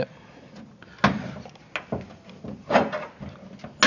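A drop-down table being wiggled into line with its bracket on a car's rear door, giving two knocks, about a second in and near three seconds, with small clicks and rattles between.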